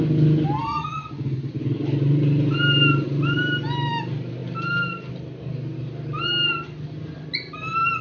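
Baby macaque crying in fear: a series of short, high-pitched, arched cries, about one a second, coming closer together near the end. A steady low hum runs underneath.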